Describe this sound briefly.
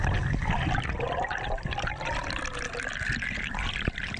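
Underwater sound picked up by a diver's action camera: water rushing and gurgling around the camera, with scattered clicks.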